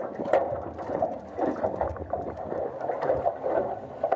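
Water sloshing against the hull of a small fishing boat, with uneven wind and motion noise and scattered brief knocks. No steady engine note is heard.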